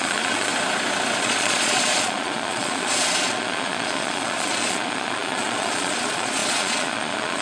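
Belt sander running steadily while a pin lift is pressed against the sanding belt at the roller in about five short spells, each adding a rasping grind over the motor noise.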